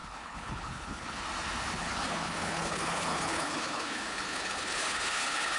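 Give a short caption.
A train passing close by on the track.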